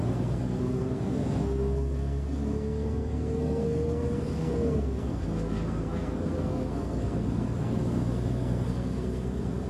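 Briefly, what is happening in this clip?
Interior sound of a Class 172 Turbostar diesel multiple unit accelerating: a drone from the underfloor diesel engine with a drivetrain whine that climbs steadily in pitch.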